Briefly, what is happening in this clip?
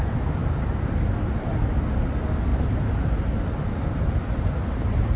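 Steady low rumble of outdoor city ambience.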